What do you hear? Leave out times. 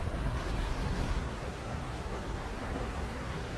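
Steady rushing of a mountain stream over rocks.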